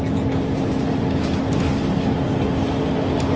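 Steady engine drone and road noise heard from inside a moving road vehicle, with a constant low hum and a few faint rattling ticks.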